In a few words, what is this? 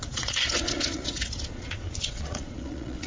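paper handling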